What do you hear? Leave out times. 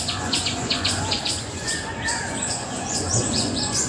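Small birds chirping busily.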